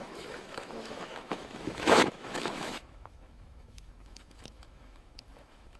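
Rustling of a heavy parka and gloves as a gas mask is pulled on and its head strap tightened, with one loud burst of noise just after two seconds. About three seconds in it drops suddenly to quiet with a few faint clicks.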